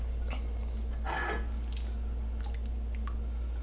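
A ladle moving through a pot of shrimp broth, with a brief liquid slosh about one and a half seconds in and a few light clicks, over a steady low hum.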